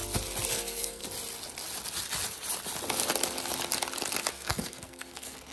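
Thin plastic packaging film crinkling and rustling as it is handled and pulled off an espresso machine's packed parts: a dense run of crackles with a few sharper ones.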